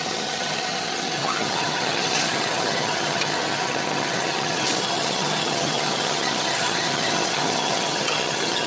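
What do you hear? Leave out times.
Industrial wide-belt sanding machine running steadily with a steady hum, sanding hardwood boards fed through on its conveyor.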